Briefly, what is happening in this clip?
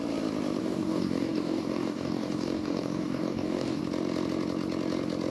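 An old McCulloch Mac 250 two-stroke chainsaw idling steadily.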